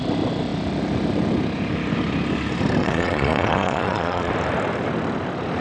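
Steady rumble of a vehicle driving, engine and road noise mixed with wind buffeting the microphone.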